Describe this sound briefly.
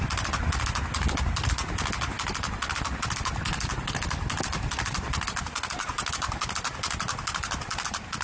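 A horse's hooves striking asphalt at a gallop: a fast, steady clatter of hoofbeats.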